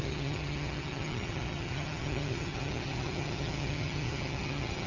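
A motor running steadily: a constant hum over a low rumble.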